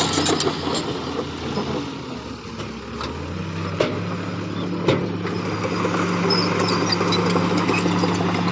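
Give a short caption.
Dump truck's heavy diesel engine running steadily.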